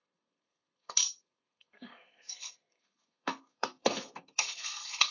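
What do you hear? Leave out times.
Metal pie tin and oven clattering as the pie goes into the oven.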